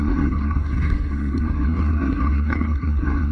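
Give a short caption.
Steady wind noise buffeting a bike-mounted action camera's microphone on a fast road-bike descent, mixed with road rumble from the tyres. A few sharp knocks from bumps in the road cut through it.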